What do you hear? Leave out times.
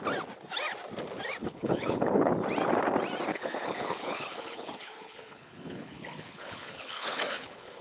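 Nitro-powered RC cars' small glow-fuel engines buzzing at a high pitch, the whine wavering and rising and falling as the throttle is worked through the turns and jumps.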